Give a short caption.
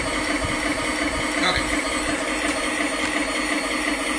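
Heng Long King Tiger RC tank's sound unit playing a simulated tank engine idle through its small built-in speaker, a steady unchanging rumble.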